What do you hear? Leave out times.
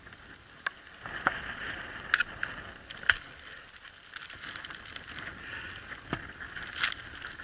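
Ice axes and crampons striking snow-covered ice.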